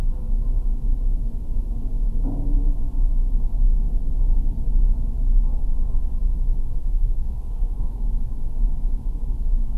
abandoned metallic tower with lamp. geophone recording - low frequencies
14 August 2022, 18:10